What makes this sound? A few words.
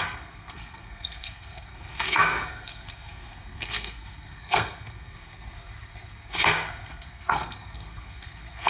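knife chopping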